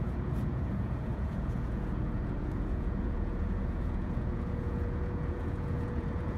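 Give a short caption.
Steady low rumble and hum of a standing Class 170 diesel multiple unit with its engines idling, a few faint steady tones running through it.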